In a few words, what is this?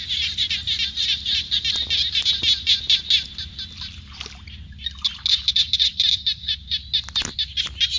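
animal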